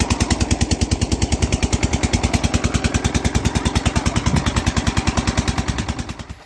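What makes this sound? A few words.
pump engine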